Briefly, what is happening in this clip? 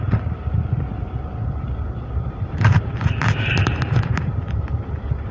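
Uneven low rumble of wind on the microphone over distant traffic noise.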